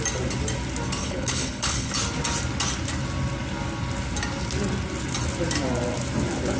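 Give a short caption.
Garlic slices sizzling on a steel teppanyaki griddle while two metal spatulas tap and scrape against the hot plate, turning them.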